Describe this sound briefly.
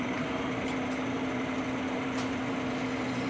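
A steady machine running noise with a constant hum.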